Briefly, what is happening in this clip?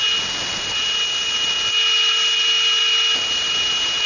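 Wood lathe running with a steady high whine.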